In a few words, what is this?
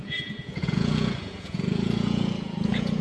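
motorcycle engine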